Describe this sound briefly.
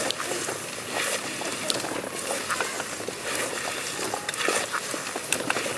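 A person crawling on his belly along stone paving: clothes and shoes scraping and rustling on the paving.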